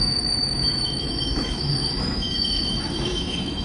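Indian Railways ICF passenger coaches rolling slowly past. The wheels give a steady, high-pitched metallic squeal over a low rumble, and a second, lower squeal tone comes and goes, holding steady from about halfway through.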